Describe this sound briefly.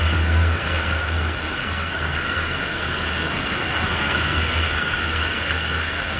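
Sea waves washing over a rocky shore.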